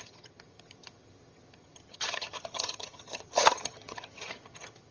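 Foil wrapper of a football trading card pack being torn open and crinkled, in a run of short, noisy bursts starting about two seconds in.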